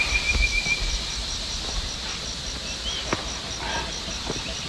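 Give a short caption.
Hillside ambience.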